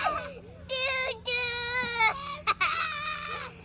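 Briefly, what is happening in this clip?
Young children shrieking and squealing in high-pitched, drawn-out cries: one long held cry.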